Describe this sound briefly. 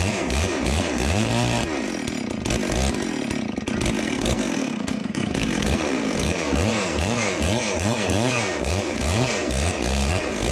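Two-stroke 92cc Holzfforma G660 chainsaw powerhead driving an earth auger as it bores a post hole. It is held off full throttle, and its pitch wavers up and down as the auger loads and frees in the soil.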